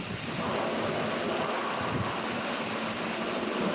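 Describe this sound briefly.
High-pressure water spray from a car-wash pressure washer hitting a pickup's bodywork.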